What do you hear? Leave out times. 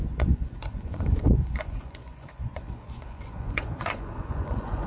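Wind buffeting the microphone in gusts, with small plastic clicks and taps as fingers work a bulb holder into the back of a heater control panel.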